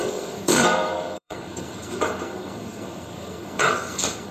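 A steel plate lid is set on a metal kadhai with a ringing clang about a second in. A second ringing metal clang follows a few seconds later.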